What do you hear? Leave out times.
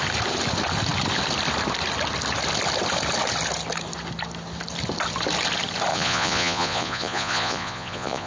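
Muscovy ducks bathing in a shallow plastic tub of water: splashing, dabbling and trickling water that comes in uneven swells.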